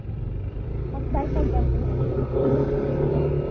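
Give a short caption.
Yamaha NMAX 155 scooter's single-cylinder engine running under way. It pulls at steady revs in three long stretches and eases off in between.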